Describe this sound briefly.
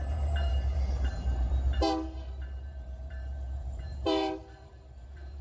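BNSF GP60M-3 diesel-electric locomotive running past at slow switching speed, its engine giving a steady low rumble, with several short horn blasts.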